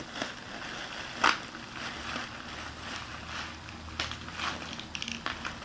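Plastic bubble wrap crinkling and rustling in irregular bursts as a toddler crumples and shakes it, with one sharp crack about a second in, the loudest sound.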